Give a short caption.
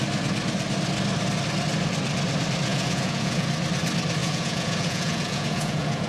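CSX diesel switcher locomotives running with a steady low engine hum as they move a cut of hopper and tank cars, along with the rumble of the wheels on the rails.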